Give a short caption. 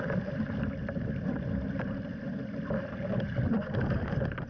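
Water rushing and splashing along the hull of an RS Aero sailing dinghy under way, with wind buffeting the deck-mounted microphone.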